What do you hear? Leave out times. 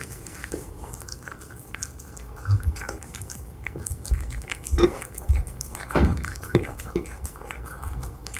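Poodle eating soft dog cake off a ceramic plate: faint chewing, biting and licking with scattered small clicks.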